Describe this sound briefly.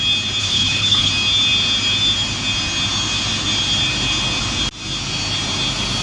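An-148 airliner's twin turbofan engines whining steadily at low power as it rolls along the runway and taxis, with a low rumble beneath the whine.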